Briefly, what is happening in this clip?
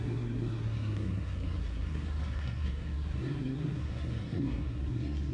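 Adventure motorcycle engine running under way, its revs climbing and dropping again and again as the throttle is worked.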